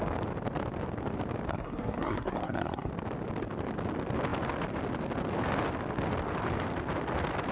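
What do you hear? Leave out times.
Wind buffeting the microphone of a moving car, a steady low rumbling rush over road and engine noise.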